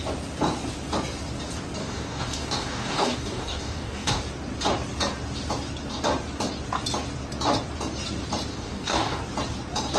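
Irregular clinks and taps of a metal utensil and stoneware bowls on a stainless-steel counter as king crab legs are laid into the bowls, over a steady low kitchen hum.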